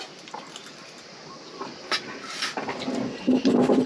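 Someone eating from a metal spoon and steel plate: a few soft mouth and spoon noises, then a short humming, cooing vocal sound in the last second.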